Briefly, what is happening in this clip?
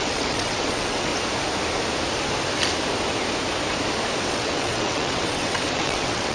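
Steady rush of flowing water, an even hiss that does not change.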